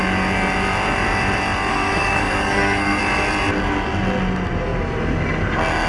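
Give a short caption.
Porsche 944 Spec race car's 2.5-litre four-cylinder engine running hard at racing speed, with several brief lifts off the throttle for braking and gear changes.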